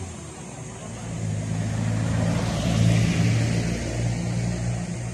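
A motor vehicle engine that grows louder to a peak about three seconds in, then eases off.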